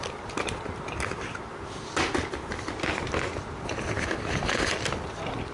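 Handling noises: light rustles and a few sharp taps as fidget toys and a paper sheet are moved about by hand, with the loudest taps about two and a half seconds in.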